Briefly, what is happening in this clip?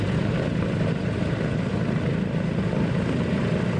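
Douglas DC-3's radial engine running steadily just after startup, one engine only, the other still stopped.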